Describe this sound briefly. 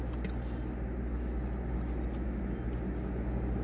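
Steady low drone of a car idling, heard inside its cabin, with a few faint clicks.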